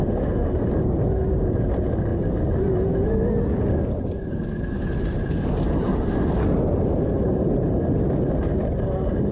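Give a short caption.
Electric-converted Honda CRF150R dirt bike ridden along a rough dirt trail: a steady rush of wind and trail noise with the bike rattling over the ground. Under it is a faint whine that rises and falls, plus a thin steady tone.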